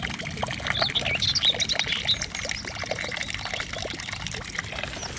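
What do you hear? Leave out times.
Small birds chirping and twittering over a steady splashing and trickling of running water.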